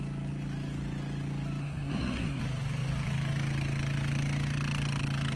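ATV engine running steadily as the quad ploughs through floodwater, its note wavering briefly about two seconds in, with water rushing and splashing from the wheels from then on.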